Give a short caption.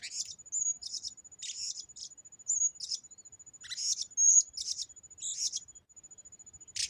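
Blue-crowned hanging parrots (serindit) calling.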